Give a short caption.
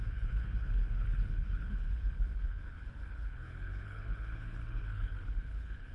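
Yamaha TMAX maxi-scooter's parallel-twin engine on the move, its pitch rising and falling as it speeds up and slows, heard from an onboard camera under heavy wind rumble on the microphone.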